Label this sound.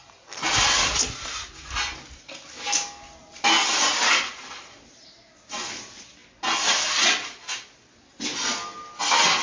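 rubbing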